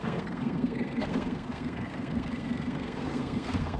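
A boat's engine idling steadily, mixed with wind and sea noise.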